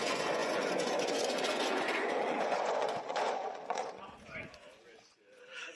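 Two engine rocker covers on small wheels rolling down a long steel channel ramp: a loud, steady rumble of wheels on steel that dies away about four seconds in.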